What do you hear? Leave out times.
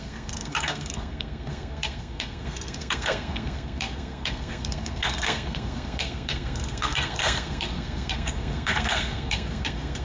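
Click-type torque wrench clicking again and again as it tightens liner hold-down bolts on a Caterpillar 3406B block, each bolt brought to a light 20 ft-lb, not much above hand tight. There are about a dozen sharp metallic clicks and clinks at uneven spacing, several in quick pairs, over a steady low hum.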